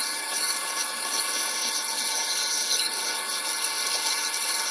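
Handheld rotary tool running at high speed, a steady whine that wavers slightly in pitch, its small bit cutting into the plastic of a laptop case around the hinge mounts.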